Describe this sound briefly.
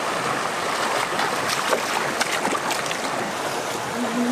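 Shallow rocky stream rushing steadily over small rapids.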